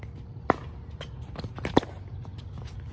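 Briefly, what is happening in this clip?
Pickleball rally.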